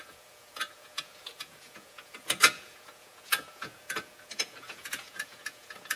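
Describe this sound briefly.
Irregular small clicks and ticks from hands working the seat's lumbar support spring, cable and plastic frame.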